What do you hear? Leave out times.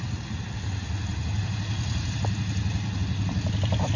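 Engine of a rail-mounted track maintenance machine running as it travels along the track toward the listener.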